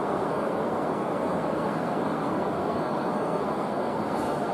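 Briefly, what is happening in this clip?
Steady rushing noise from shinkansen trains at the platform.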